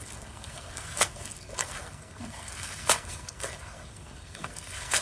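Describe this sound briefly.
Water splashing and sloshing as a cast net is worked by hand in shallow river water.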